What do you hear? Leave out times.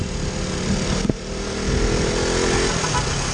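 Sport motorcycle engine running at a fairly steady pace while riding, over a dense low wind-and-road rumble.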